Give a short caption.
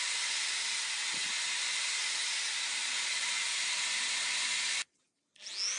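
MODERN corded electric drill, clamped on its side as a bench drill, running steadily at full speed while holes are bored through a thin wooden strip.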